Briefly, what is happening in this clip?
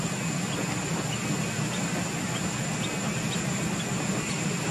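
Steady high-pitched insect drone.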